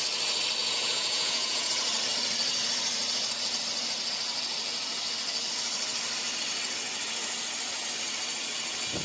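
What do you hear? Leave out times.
Bevel-gear mixer grinder running: a 230-volt single-phase induction motor turning the mixer jar through a belt pulley and a 1:1 bevel gear, giving a steady whirring whine.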